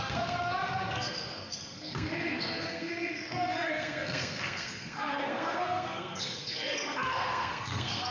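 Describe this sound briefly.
Basketball game sounds in a gymnasium: the ball bouncing on the hardwood court with sharp knocks, and players' voices calling out indistinctly. All of it echoes in the large hall.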